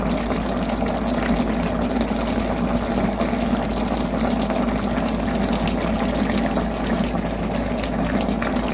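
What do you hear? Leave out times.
Chicken simmering with onions and tomatoes in a Red Label wine sauce: a steady bubbling, sizzling hiss.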